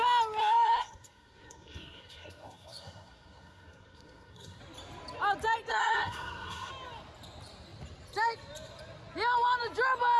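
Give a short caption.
Basketball game on a hardwood gym floor: sneakers squeaking in short, high chirps, several in quick runs, and a ball bouncing.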